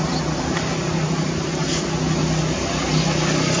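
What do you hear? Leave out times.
An engine running steadily at an even pitch.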